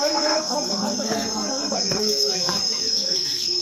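Insects trilling steadily in one continuous high-pitched drone, with faint background voices talking over it in the first couple of seconds.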